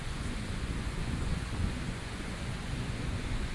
Guanxi Township, Taiwan - the sound of water
Walking along the river side, Walking from the downstream to the upstream direction, The sound of water, Binaural recording, Zoom H6+ Soundman OKM II